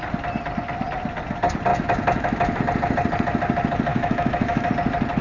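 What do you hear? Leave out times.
An engine running steadily with a rapid, even chugging and a steady whine, slowly fading.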